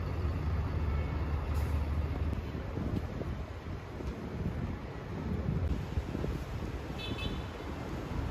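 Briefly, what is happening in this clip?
Distant city traffic.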